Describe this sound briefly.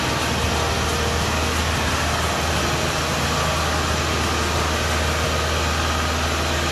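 Kubota DC-70 combine harvester's diesel engine running steadily with a constant low hum.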